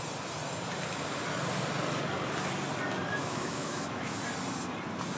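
Aerosol spray can hissing as it coats a steel knife blade. The spray runs steadily, with a few short breaks in the hiss from about two seconds in.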